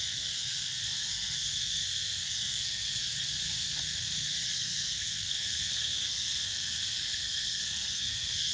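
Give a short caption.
A steady, unbroken high-pitched insect chorus, with a low rumble underneath.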